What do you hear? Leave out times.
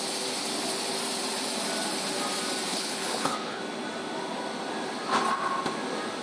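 Large CNC machine swivelling its angled milling head, with a steady mechanical hum throughout.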